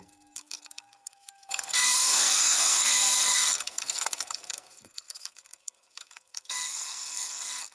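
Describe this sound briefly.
Benchtop drill press boring 35 mm holes in plywood with a Forstner bit.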